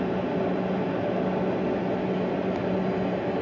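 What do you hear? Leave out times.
Steady cabin drone of a Bombardier CRJ-200 regional jet taxiing, its twin rear-mounted GE CF34 turbofans at idle, with an even low hum throughout.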